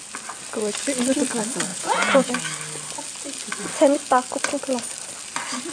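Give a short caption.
Pieces of brain and sliced onion sizzling in hot oil in a nonstick frying pan, with metal tongs scraping and clicking against the pan as the pieces are turned.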